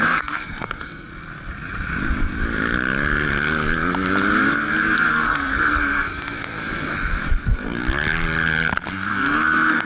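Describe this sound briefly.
Motocross bike engine revving hard and easing off over and over as the bike is ridden round a dirt track.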